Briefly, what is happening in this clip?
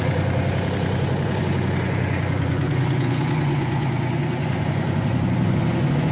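Detroit 6-71N naturally aspirated six-cylinder two-stroke diesel engine running loudly and steadily on a test run.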